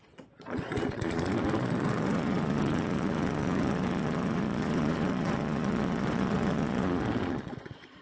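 Tecumseh engine on a walk-behind push mower starting up about half a second in, rising in speed and running steadily for about six seconds, then shut off and winding down. The blade is bent, and the unbalanced blade sets the whole mower shaking hard as it runs.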